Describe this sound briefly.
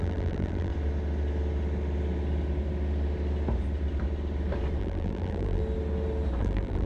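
Mini excavator's diesel engine running steadily.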